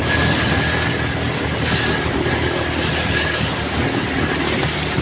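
Motorcycle engine running steadily while riding.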